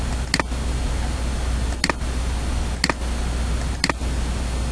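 Four sharp computer mouse clicks, the first two about a second and a half apart and the rest about a second apart, over a faint low hum.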